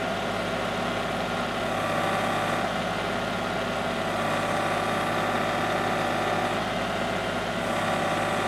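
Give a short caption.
Kubota L3301 HST tractor's three-cylinder diesel engine running steadily, its note shifting slightly a few times as the backhoe works to lift the log.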